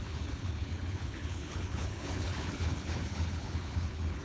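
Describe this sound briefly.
Freight cars of a long freight train rolling past close by, a steady rumble with the wheels clacking over the rails.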